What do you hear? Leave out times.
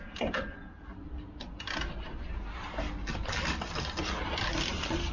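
Metal hand tools clicking and clinking at a rear brake caliper while a tool is worked onto the caliper bolts.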